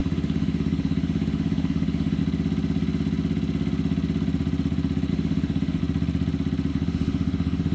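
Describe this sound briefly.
Lexmoto Tempest GT 125's single-cylinder four-stroke engine idling on its stand while it warms up.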